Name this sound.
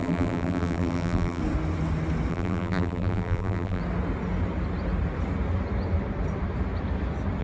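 electric train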